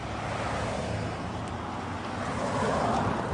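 Road traffic: a car going past, with wind rumbling on the microphone, and a few low knocks near the end.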